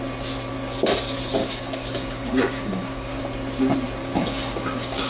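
Golden retriever and Beagle puppy playing on a hardwood floor: claws clicking and scrabbling, paws and bodies bumping, with one sharp knock about half a second in and a few smaller knocks after it.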